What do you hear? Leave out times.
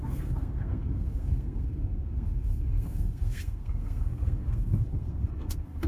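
Car engine and tyre rumble heard from inside the cabin as the car creeps along at low speed.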